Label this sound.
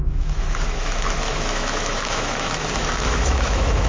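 ambient noise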